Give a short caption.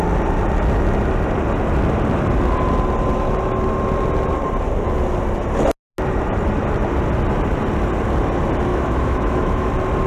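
Go-kart engine heard from on board under heavy wind rumble.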